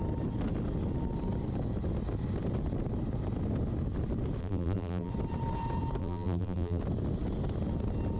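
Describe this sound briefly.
Passenger train running at speed, heard from on board, with a steady low rumble and wind buffeting the microphone. A faint thin whine comes and goes several times.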